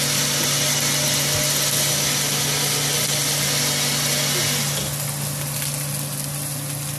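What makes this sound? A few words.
frying food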